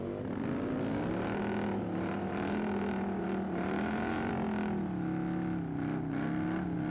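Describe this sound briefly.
Harley-Davidson cruiser motorcycle revving up and down repeatedly in the burnout area.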